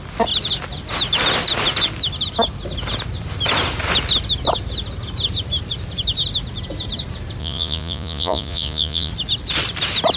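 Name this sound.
chicks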